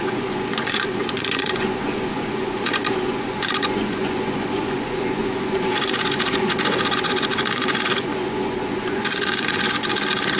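Vintage West German Gruber alarm clock movement, out of its case, giving bursts of rapid mechanical clicking. There are a few short bursts early on, then two longer runs of about two seconds each.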